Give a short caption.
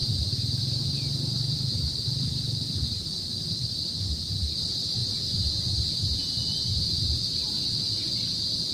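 Steady chorus of insects, a constant high-pitched drone that never lets up, over a low, uneven rumble.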